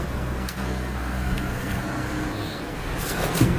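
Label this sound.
knife chopping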